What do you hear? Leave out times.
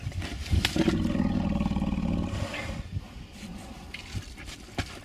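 Water trickling from a plastic bottle poured out beside a trapped elephant's trunk, with scattered clicks.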